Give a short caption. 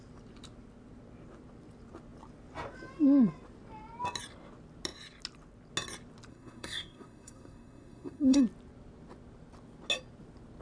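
Mealtime eating sounds: a spoon and fork clinking now and then against a plate, and chewing.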